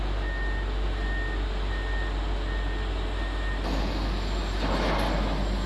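Heavy construction machine running, its reversing alarm giving a high single-tone beep about six times, roughly every 0.7 s. The beeping stops a little after three seconds in, and just before four seconds the machine's noise turns louder and brighter, swelling in waves.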